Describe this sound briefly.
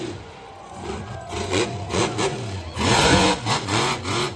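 Monster truck engine, loud, revving hard in a rapid series of blips.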